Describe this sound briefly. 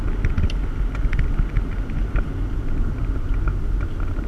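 Vehicle driving along a rough dirt road, heard from inside the cabin.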